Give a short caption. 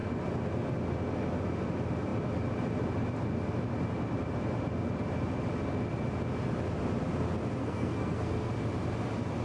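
Steady engine and air noise of a Tupolev Tu-154B-2's three rear-mounted NK-8-2U turbofans, heard inside the passenger cabin, with a thin steady whine on top.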